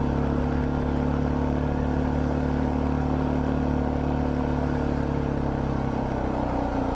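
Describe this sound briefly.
Motorcycle engine pulling steadily under load up a steep hill.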